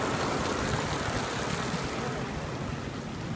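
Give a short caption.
Fountain water splashing into its basin.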